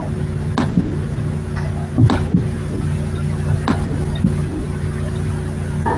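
Several sharp, irregularly spaced clicks, a couple of them in quick pairs, over a faint steady hum.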